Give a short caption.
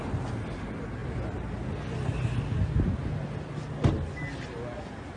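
Steady low hum of an idling SUV engine.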